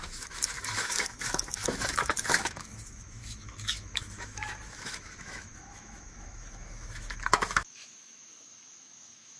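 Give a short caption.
Aluminium foil pan crinkling and clicking as it is handled, with grilled softshell crabs shifted about in it, including a few sharper clacks.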